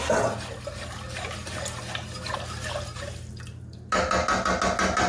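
A wire whisk stirring through thick creamy potato soup in a stainless steel stockpot, making wet sloshing sounds. Near the end it breaks into a quick run of ringing metal clanks, about eight a second, as the whisk strikes the side of the steel pot.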